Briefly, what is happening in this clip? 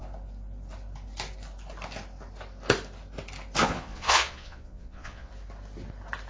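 Irregular clicks, taps and knocks of metal guitar hardware being handled as the bridge is worked loose and taken off an electric guitar.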